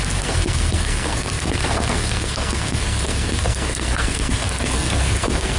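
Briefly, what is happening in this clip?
Steady rain falling on a wet asphalt road and fallen leaves: an even hiss dotted with many separate close drop hits.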